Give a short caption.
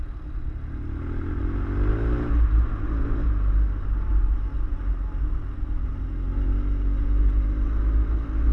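BMW air-cooled boxer twin motorcycle engine running under way.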